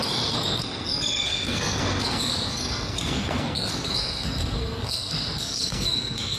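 Basketball game in a large gym: the ball bouncing on the court, repeated knocks with hall echo, and short high sneaker squeaks.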